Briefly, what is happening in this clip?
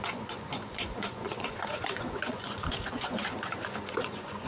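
Wire whisk beating eggs and sugar by hand in a bowl: a fast, uneven run of clicks and taps as the wires strike the bowl, thicker in several spells of harder whisking. The mixture is being beaten until the sugar dissolves.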